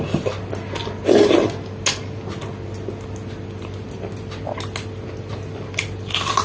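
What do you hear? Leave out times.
Close-miked eating by hand: chewing and biting on country chicken and mouthfuls of fermented water rice.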